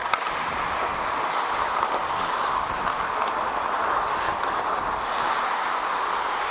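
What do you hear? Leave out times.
Ice hockey play heard on the ice: skate blades scraping and gliding over a steady echoing rink din, with several sharp clacks of sticks and puck through it.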